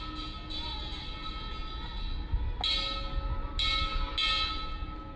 烏崁里, Magong City - In the temple
In the temple, Small village, Traffic Sound
23 October 2014, 17:32